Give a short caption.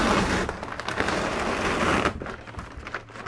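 Peel ply being pulled off cured epoxy-and-fiberglass laminate and bunched up by hand: an irregular tearing and crinkling rustle of the release fabric.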